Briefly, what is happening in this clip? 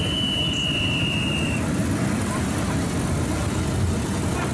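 Several vintage Harley-Davidson V-twin motorcycles running together at low speed in close formation, a steady engine rumble throughout.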